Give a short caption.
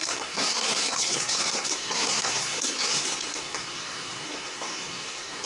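Fried, crisp bread pieces tipped and pushed by hand off a paper-lined steel plate into sugar syrup boiling in a pan: crunching, rustling scrapes come in several bursts over the steady hiss and bubbling of the syrup.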